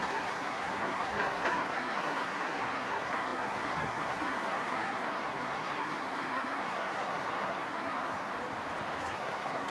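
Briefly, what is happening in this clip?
Steady outdoor city traffic noise, with a few faint short clicks.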